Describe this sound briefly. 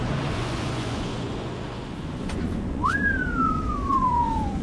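Boat running at speed across open water, a low steady rush of wind and water on the microphone.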